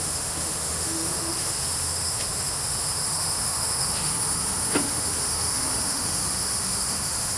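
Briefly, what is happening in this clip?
Evening insect chorus: crickets and other insects shrilling steadily in several high bands, over a low rumble.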